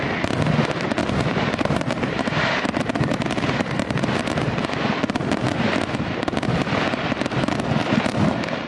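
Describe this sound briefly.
Aerial fireworks display: a dense, continuous barrage of shell bursts and crackling.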